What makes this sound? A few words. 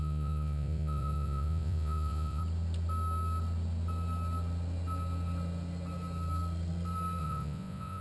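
backup alarm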